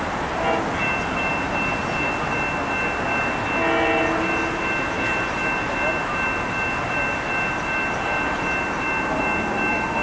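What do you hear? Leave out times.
Leslie RS3M air horn on an approaching SEPTA Silverliner IV electric train sounding for road crossings.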